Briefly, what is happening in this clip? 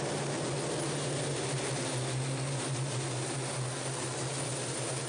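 Ford farm tractors' diesel engines running hard under full load while pulling a weight-transfer sled.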